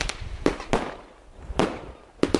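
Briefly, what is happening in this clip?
Aerial fireworks going off.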